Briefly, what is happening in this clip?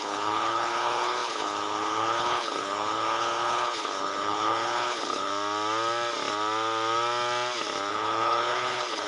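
Powermate 070 two-stroke chainsaw running under load as it rip-cuts a log lengthwise into lumber.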